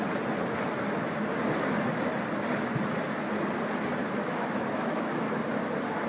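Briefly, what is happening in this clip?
Steady splashing of several swimmers swimming backstroke in an indoor pool, a continuous wash of water noise.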